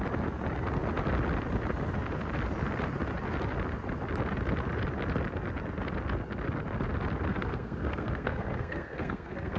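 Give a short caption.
Wind buffeting the microphone on a Yamaha NMAX scooter moving at about 40 km/h, with the scooter's running and road noise underneath as a steady rushing noise.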